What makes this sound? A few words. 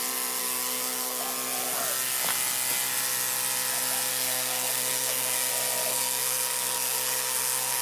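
water pump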